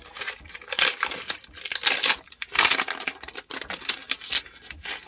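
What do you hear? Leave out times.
Sheets of paper rustling and crackling as they are handled and leafed through, in a string of uneven swishes.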